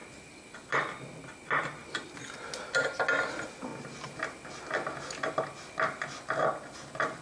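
Small screwdriver turning a machine screw down through a circuit board into a tapped hole in an aluminium heatsink: irregular sharp clicks and ticks of metal on metal as it is worked round, a few louder than the rest.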